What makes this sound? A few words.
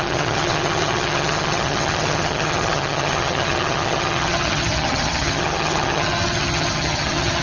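engine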